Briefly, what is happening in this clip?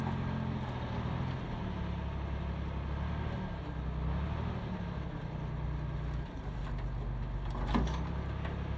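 Komatsu bulldozer's diesel engine running as it pushes gravel and soil.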